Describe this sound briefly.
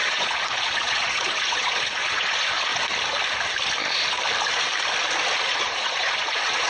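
Water rushing and splashing steadily along the hulls of a self-made double canoe under sail.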